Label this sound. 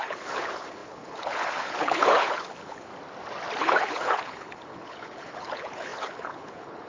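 water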